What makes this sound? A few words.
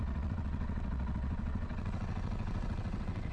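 ATV engine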